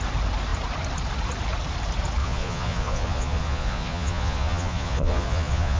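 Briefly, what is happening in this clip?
River rapids flowing steadily, with autumn insects chirping faintly as regular high ticks.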